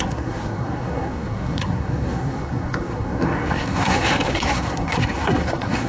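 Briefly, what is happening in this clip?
Scattered clicks, knocks and rustles of a hand groping among plastic parts behind a car's lower front grille.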